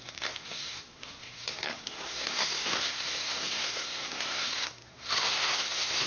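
Clear plastic shrink-wrap being torn and peeled off a boxed laptop, crinkling and crackling. A few sharp crackles come first, then a longer stretch of steady crinkling that breaks off briefly near the end and starts again.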